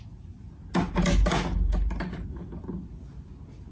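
Handling noise: a click, then about a second in a quick cluster of clicks and knocks with a dull thud, like small objects being picked up and set down close to the microphone, fading away within about two seconds.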